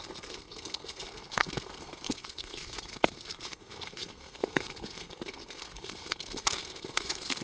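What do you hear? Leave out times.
Grass and leaves rustling and crackling in many irregular sharp clicks as a person pushes through the vegetation and picks among it by hand.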